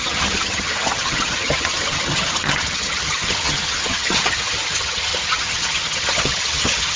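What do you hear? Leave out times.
Shallow creek running and trickling over rocks, with scattered knocks and snaps of footsteps on loose slate and sticks.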